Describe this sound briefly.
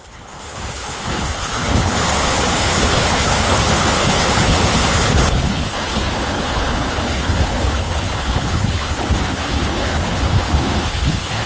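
Steady rush of water from a wide, low waterfall spilling over a ledge of basalt columns.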